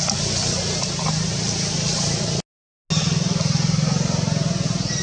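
A steady, low engine hum, broken off twice by edits, with a brief high-pitched chirp that rises and falls a little over four and a half seconds in.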